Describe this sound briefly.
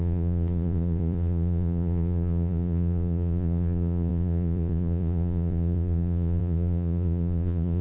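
Steady cabin noise of an Airbus A320-214 in flight, heard from inside the cabin: an even drone of engines and airflow with a constant low hum and a few steady tones that do not change in pitch.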